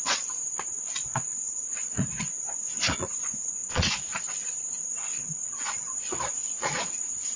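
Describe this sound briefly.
Steady high insect chorus, with scattered wooden knocks and thumps as heavy sawn ulin (Bornean ironwood) planks are shifted and knock against each other.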